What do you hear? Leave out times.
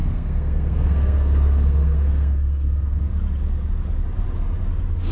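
Scania S770 V8 truck engine running under light load at crawling speed, heard from inside the cab.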